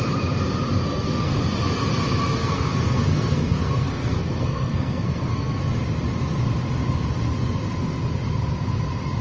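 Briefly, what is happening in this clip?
JR Hokkaido Series 733-3000 electric train with Mitsubishi IGBT VVVF inverters pulling into a station.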